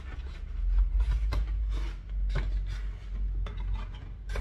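Handling noise from album contents: stiff paper postcards rustling and sliding, with several small clicks and taps as the cards and the CD are picked up and moved.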